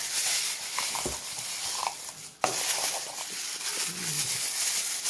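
Crumpled packing paper and a plastic bag rustling and crinkling as they are pulled out of a cardboard box, with a sharp click about two and a half seconds in.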